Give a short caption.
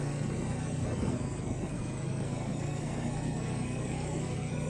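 ATV engine running steadily under way.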